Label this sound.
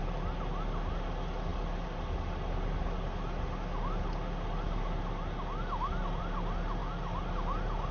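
siren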